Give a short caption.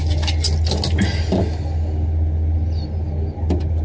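Handling noises as wet hair is squeezed and a plastic bottle is handled: scattered soft clicks and knocks.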